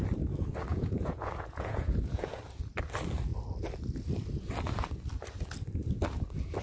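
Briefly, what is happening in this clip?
Footsteps of a hiker walking down a steep slope of loose gravel and scree: irregular steps with a steady low rumble underneath.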